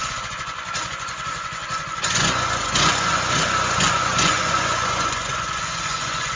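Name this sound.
mini bike engine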